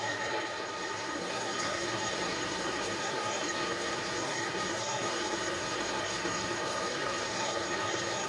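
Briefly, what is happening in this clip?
Metal lathe running under power, with a steady multi-tone gear whine over a mechanical hum while turning a steel blank held between centres.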